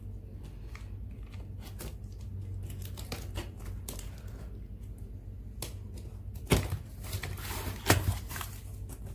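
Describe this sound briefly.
Cardboard shipping box being cut open and unpacked by hand: scattered knocks and scrapes of the cardboard and packing tape tearing.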